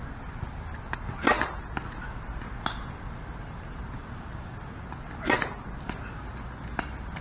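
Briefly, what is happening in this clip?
Tennis serves.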